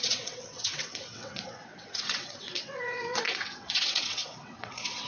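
Domestic cat giving one short meow about three seconds in, over faint scattered clicks.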